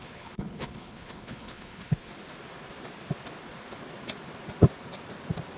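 A hand-held stick digging into stony, leaf-strewn ground: faint, irregular dull knocks and light clicks, about one a second, the loudest a little before the end.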